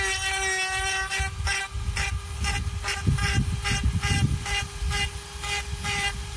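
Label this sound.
rotary tool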